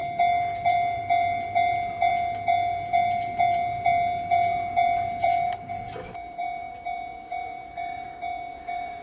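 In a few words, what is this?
railroad crossing bell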